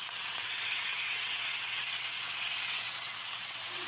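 Blue swimmer crabs frying in oil with onions and aromatics in a wok, making a steady sizzle.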